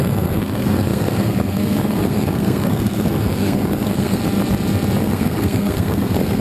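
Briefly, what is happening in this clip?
DJI Phantom 2 quadcopter's motors and propellers humming steadily as it hovers, heard from the camera mounted on the drone, with rotor wash buffeting the microphone.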